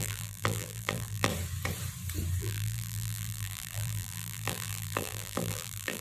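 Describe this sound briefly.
A spatula scraping and knocking against a wok in irregular strokes as thick fried rice porridge is stirred, over a steady sizzle. The porridge is being stirred until it dries out.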